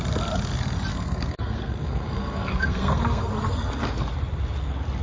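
Bicycles rolling over a dirt track: steady tyre and riding noise with a low rumble.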